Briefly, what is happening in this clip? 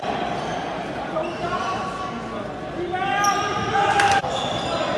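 Live basketball game in a large gym.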